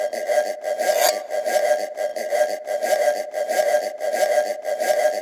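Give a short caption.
Tin can guiro: a ribbed metal food can scraped along its ridges in steady, repeated rasping strokes, with a ringing metallic tone.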